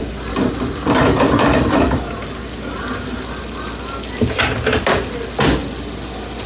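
A wooden spatula stirring and scraping in a sauté pan of salmon in thickened sauce, with three sharp knocks a little over four seconds in.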